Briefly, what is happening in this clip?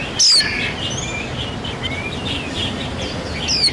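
White-eye (pleci) calling.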